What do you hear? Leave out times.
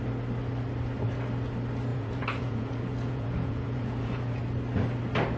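Plastic shopping bag rustling as laundry bottles and containers are lifted out and set down on a washer lid and shelf.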